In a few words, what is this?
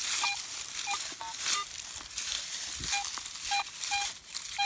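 metal detector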